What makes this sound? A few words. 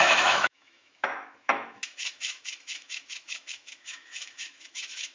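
grater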